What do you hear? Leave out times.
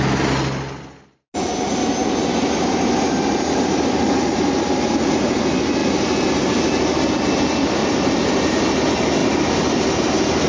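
Aircraft turbine engines running loud and steady, with a high whine that rises slowly in pitch.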